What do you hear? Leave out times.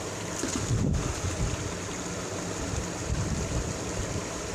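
Steady rushing of a small stream running over a little cascade.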